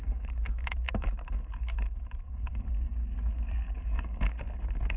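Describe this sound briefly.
Mountain bike descending a dirt trail at speed: steady wind buffeting on the handlebar camera's microphone over the rush of tyres on loose dirt, with scattered sharp knocks and rattles as the bike hits bumps.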